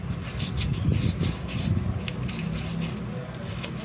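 Hands wiping and rubbing a cooler submersible pump's plastic impeller and magnet rotor clean of built-up dirt: a run of light, scratchy rubbing and handling noises, with a sharp click near the end.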